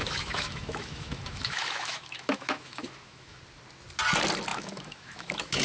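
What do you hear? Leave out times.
Water sloshing and trickling in a metal bowl as radishes and vegetables are rubbed and rinsed by hand, in irregular splashy bursts.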